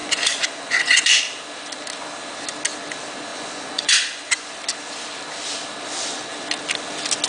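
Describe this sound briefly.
Small clicks and scrapes of a Belomo Chaika-II camera body being handled with its back removed.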